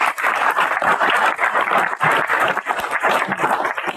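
A roomful of people applauding, many hands clapping at once.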